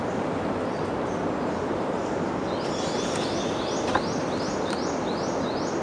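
Steady outdoor background noise, and from about halfway through, a high rising call repeated about nine times, a little under three a second, from a small wild animal.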